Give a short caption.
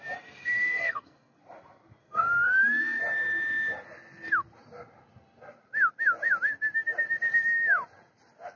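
A person whistling four long, steady high notes. Each note ends in a quick downward slide, and the third opens with a few short warbles.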